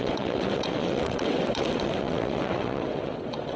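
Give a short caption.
Wind on the microphone and mountain bike tyres rolling over a gravel trail, the rush swelling and easing with speed.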